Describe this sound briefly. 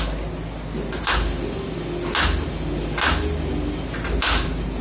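Kitchen knife slicing an onion into strips on a wooden cutting board.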